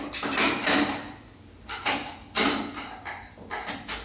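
Hand screwdriver driving a screw into a white plastic wall fitting: a handful of short, faint scrapes, one with each twist of the screwdriver.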